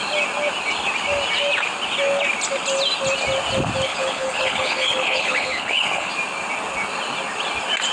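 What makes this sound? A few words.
birds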